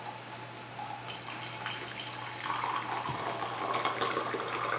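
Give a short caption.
Hot water being poured into a ceramic mug.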